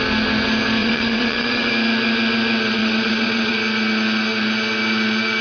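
Rhino tricopter's electric motors and propellers whirring steadily in flight, heard from on board as a constant hum with a few steady higher whines over a hiss.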